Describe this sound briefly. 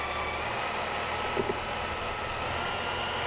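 A variable-speed hammer drill spins a mixing impeller through thick clay slip in a plastic bucket, blunging it smooth.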